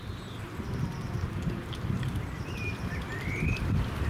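Birds chirping outdoors: a few short chirps and whistles, over a low background rumble.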